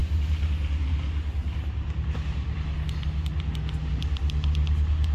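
Steady low rumble of an idling car engine, with a quick run of light clicks in the second half.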